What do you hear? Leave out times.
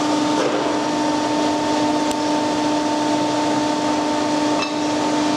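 Factory press machinery running steadily, a constant hum at several pitches, with a few sharp metal knocks.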